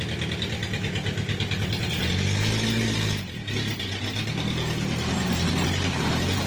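Pickup truck engine running and revving up as it drives off, loudest about two seconds in, easing briefly, then pulling steadily again.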